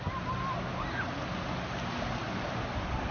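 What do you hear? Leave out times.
Small lake waves lapping and washing on a sandy shore.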